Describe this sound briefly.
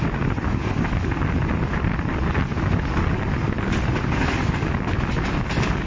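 Passenger train running at high speed, heard from an open coach doorway: a loud, steady rumble of wheels on the rails mixed with wind on the microphone.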